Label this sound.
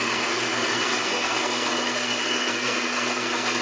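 blender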